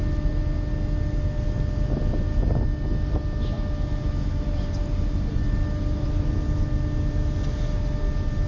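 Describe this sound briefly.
Ferry's engines and machinery running with a steady hum and a few held tones, under a low rumble of wind on the microphone.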